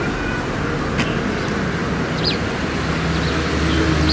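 A few short, high, faint chirps from small birds, spaced a second or so apart, over a steady background hum that swells a little about three seconds in.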